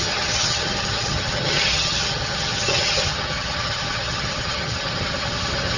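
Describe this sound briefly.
High-pressure washer jet hissing as it sprays water onto a scooter's wheel and underbody, over a steady machine hum.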